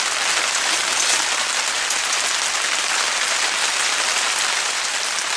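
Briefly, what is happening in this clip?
Steady, heavy rain falling on the tarp shelter overhead and the ground around it: an even hiss flecked with fine drop ticks.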